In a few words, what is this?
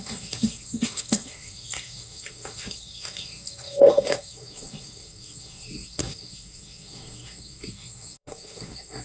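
chicken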